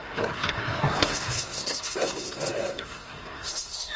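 Rustling and light clicks of a plastic baby toy and clothes being handled, with a short wavering coo from the infant about two seconds in. Near the end a baby rattle starts being shaken in quick even strokes.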